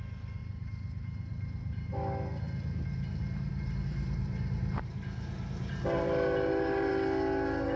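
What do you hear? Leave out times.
Diesel freight locomotives approaching and passing, engines rumbling and growing louder, while the lead locomotive sounds its air horn as a chord of several tones.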